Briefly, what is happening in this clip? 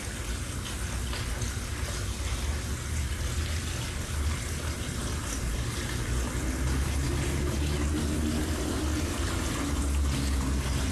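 Water trickling steadily, as from a small decorative fountain in a nativity scene display.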